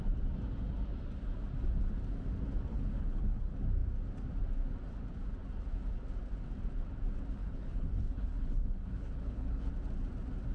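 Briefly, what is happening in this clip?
Steady low road rumble heard inside a moving car's cabin: tyres running on a wet, rain-soaked highway.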